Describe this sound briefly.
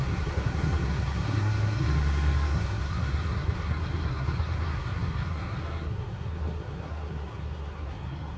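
Passenger cabin of a DAF SB4000 bus with Jonckheere body under way: a steady low engine drone with road and body noise.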